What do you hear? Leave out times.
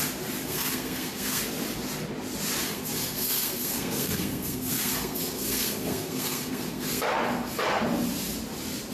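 Stiff push broom scrubbing a wet, soapy concrete floor in steady, rhythmic back-and-forth strokes.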